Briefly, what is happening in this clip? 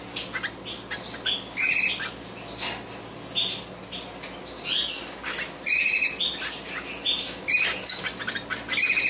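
Nestling goldfinch hybrids begging while being fed.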